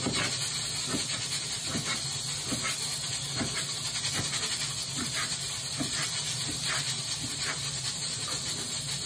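Kitchen knife slicing rolled collard greens into fine shreds on a cutting board: a short cut about every two-thirds of a second, steady and even, over a constant hiss.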